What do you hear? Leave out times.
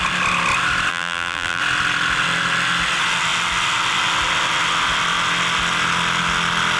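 Ridgid JobMax jigsaw cutting through plywood, its motor and reciprocating blade running with a steady buzz under load as it finishes a notch that a track-saw plunge cut stopped short of.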